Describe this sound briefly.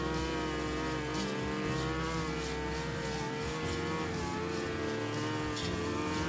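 Backpack-mounted 42cc two-stroke brush cutter running at high speed while its blade cuts thick grass. The engine note wavers slightly up and down under load.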